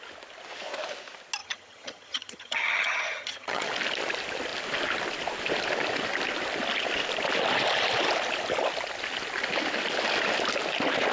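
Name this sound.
waves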